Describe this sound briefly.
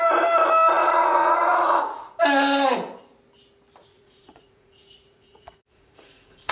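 A boy screaming.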